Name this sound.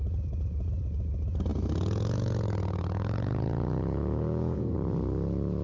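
motorcycle exhaust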